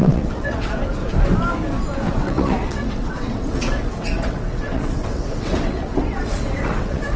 Target, Chicago, World Listening Day - Target, World Listening Day
walking past cashiers in to the store on a busy Sunday afternoon, World Listening Day, WLD, Target store
Chicago, IL, USA, 18 July 2010